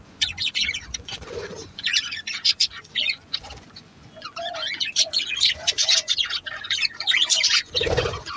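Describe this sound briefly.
A flock of budgerigars chirping and chattering in bursts.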